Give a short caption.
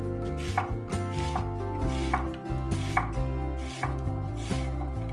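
Chef's knife slicing an onion into half rings on an end-grain wooden cutting board.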